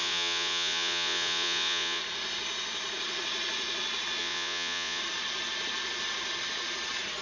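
Electric mixer running steadily with a motor whine, beating a thick peanut butter, butter and powdered sugar mixture. It drops a little in level about two seconds in and winds down just before the end.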